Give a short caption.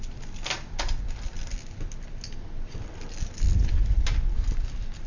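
Loose beads clicking and clinking as they are picked through and set down: scattered light clicks with a few brighter, briefly ringing clinks.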